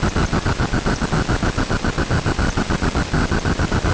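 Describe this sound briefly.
Steady static and hiss from an open audio feed with no one talking, with a thin high whine running through it.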